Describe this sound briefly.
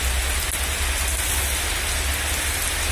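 Wet snow falling through the trees makes a steady rain-like hiss, under a low rumble.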